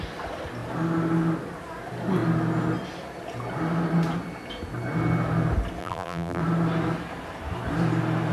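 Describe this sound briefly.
Panasonic 6.5 kg top-loading automatic washing machine in its wash cycle.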